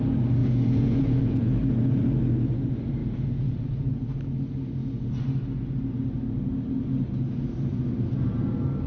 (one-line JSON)
{"date": "2009-05-21 16:18:00", "description": "urban exploring in old Riga power station (binaural) Latvia", "latitude": "56.97", "longitude": "24.09", "altitude": "10", "timezone": "Europe/Riga"}